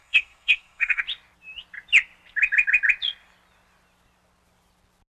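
A small bird chirping faintly: a string of short, high chirps with a quick run of four or five in a row, stopping about three seconds in.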